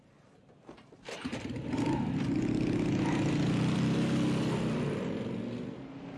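Harley-Davidson FLSTC Heritage Softail Classic's V-twin engine starting about one and a half seconds in, then running loud and deep as the motorcycle pulls away. It eases off briefly near the end and picks up again.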